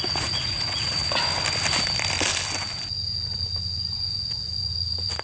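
Dry clods of red clay soil crumbling and scraping as a gloved hand pulls them loose, over a steady high-pitched insect call. The crumbling stops suddenly about two and a half seconds in, leaving the insect call with a few soft ticks and knocks as clods are set down.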